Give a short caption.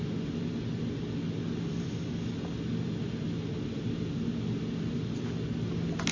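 Steady low mechanical hum.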